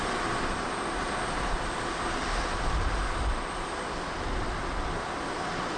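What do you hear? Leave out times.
Boeing 737-800's CFM56-7B jet engines running with a steady, loud roar and a faint steady high whine.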